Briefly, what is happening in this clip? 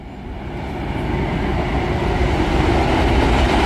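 A locomotive-hauled train passing through a station.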